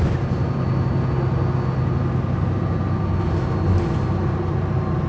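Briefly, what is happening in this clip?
Interior sound of a MAN A22 single-deck bus with a ZF automatic gearbox driving steadily: engine and transmission running.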